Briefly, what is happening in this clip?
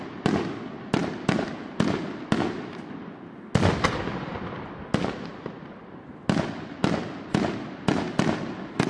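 Aerial firework shells bursting in quick succession.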